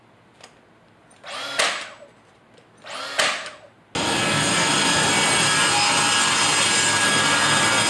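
A brad nailer fires twice, about two seconds apart. Each shot is a brief whir ending in a sharp crack. Then, from a little under halfway through, a table saw runs loud and steady as a long board is ripped along its fence.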